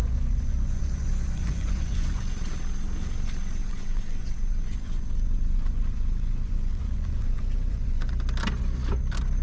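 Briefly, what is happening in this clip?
Car engine running at low speed, heard from inside the cabin as the car is driven slowly over a grassy dirt track: a steady low hum.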